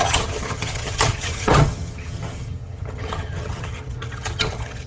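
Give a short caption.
Trading card pack wrappers crinkling and tearing as packs are opened and cards handled, in an irregular run of crackles with a few sharper snaps.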